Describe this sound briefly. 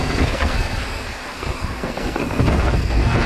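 Mountain bike riding down a rough dirt trail: tyres rolling over dirt and rock, with constant small rattles and knocks from the bike. Wind buffets the microphone in gusts.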